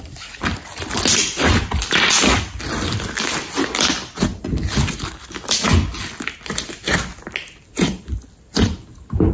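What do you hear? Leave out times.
A large mixed slime being squeezed and kneaded by hand: wet squishing with crackling and popping of trapped air, in irregular bursts.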